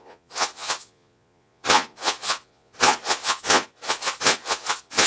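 ASG SPAS 12 spring airsoft shotgun being fired and pumped over and over: a string of sharp snaps and clacks. A few come spaced out at first, then about four a second from the middle on.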